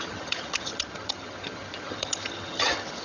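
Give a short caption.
Handling noise from a camera being moved about and brought to rest on a desk: scattered knocks, rustles and sharp clicks.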